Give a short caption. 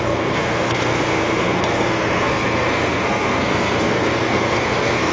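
Dump truck engine running steadily while driving along a road, with tyre and road noise, heard from on board.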